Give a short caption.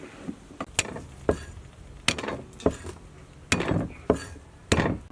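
Knife chopping garlic on a thick wooden chopping board. Scattered sharp knocks.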